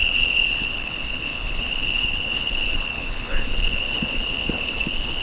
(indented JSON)
{
  "title": "Via Campagna Sud, Sassetta LI, Italia - Midnight @ Pian delle more",
  "date": "2018-09-21 23:45:00",
  "description": "B&B after dinner, crickets, birds, dogs.\nRecorded with a TASCAM DR-05 (with some noise because handheld - sorry)",
  "latitude": "43.13",
  "longitude": "10.65",
  "altitude": "179",
  "timezone": "Europe/Rome"
}